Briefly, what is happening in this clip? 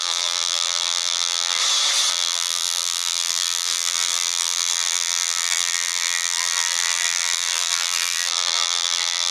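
Vertical band sawmill blade ripping lengthwise through a log, a steady high hiss of the blade in the wood.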